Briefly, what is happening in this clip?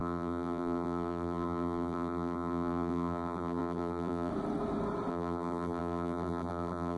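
A tow boat's engine running steadily under load as it pulls on a line, its pitch shifting a little now and then.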